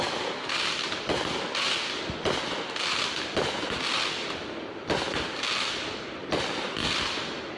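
Aerial fireworks going off: a series of sharp bangs, roughly one a second and unevenly spaced, with crackling between them.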